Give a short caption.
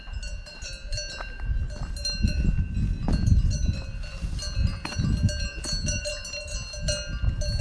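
Cowbells on grazing cows clanking and ringing irregularly, over a low gusty rumble of wind on the microphone.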